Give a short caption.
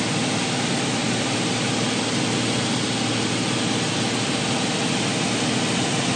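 Light aircraft's engine and propeller droning steadily in the cockpit, with a constant low hum and rushing noise throughout.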